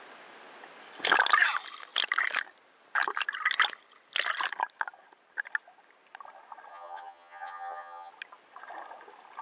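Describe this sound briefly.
Water splashing and sloshing.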